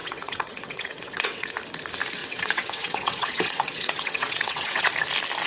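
Fresh curry leaves sizzling and crackling in hot oil in a frying pan for a tempering, stirred with a spoon. The spattering grows slowly louder as they fry.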